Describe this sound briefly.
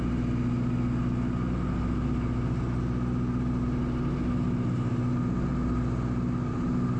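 The Ford Tri-Motor's three radial engines drone steadily in cruising flight, heard from inside the cabin.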